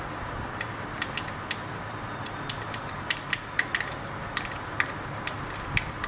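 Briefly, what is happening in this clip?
Mustard seeds, urad dal and cumin crackling in hot oil in a small kadai for a tempering: a scatter of sharp pops that grows busier.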